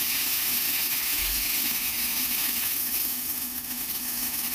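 Water jet from a hose spraying onto potted cactus grafts in a plastic crate: a steady hissing spray.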